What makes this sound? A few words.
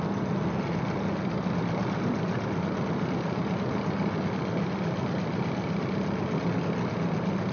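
outboard motor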